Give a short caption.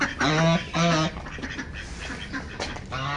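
Domestic ducks quacking.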